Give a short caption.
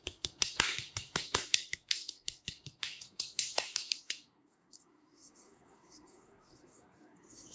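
Wooden massage paddle rubbed over oiled skin.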